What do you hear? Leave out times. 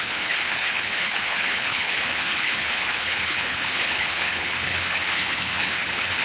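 Steady rain falling on banana leaves, an even patter that holds at one level throughout.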